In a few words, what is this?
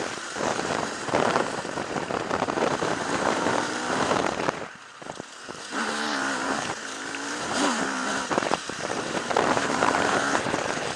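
motorcycle engine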